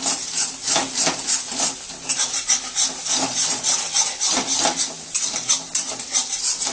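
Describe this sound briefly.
A spatula repeatedly scraping and knocking against a pan while chicken, beans, carrots and eggs sizzle in hot oil as they are stir-fried together.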